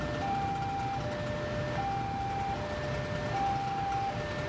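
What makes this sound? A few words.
crossing alarm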